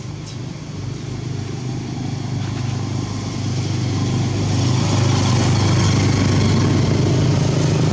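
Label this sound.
engine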